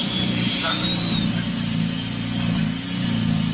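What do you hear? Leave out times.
A 2 kW YT6601 electric snow blower's motor and impeller run with a high steady whine.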